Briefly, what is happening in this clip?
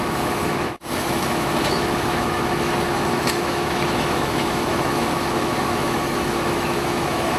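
Fire truck engine idling: a steady drone with a constant hum, broken by three short dropouts.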